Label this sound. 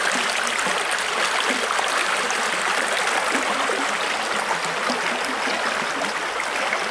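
river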